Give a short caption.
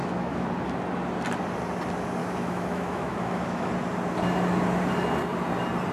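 Steady running hum and rush of a GO Transit commuter train of Bombardier BiLevel coaches standing at the platform, with a few faint clicks.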